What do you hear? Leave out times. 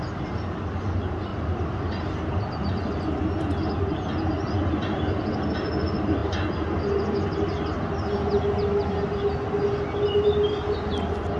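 Boeing KC-135R Stratotanker's four CFM56 (F108) turbofans running at taxi power.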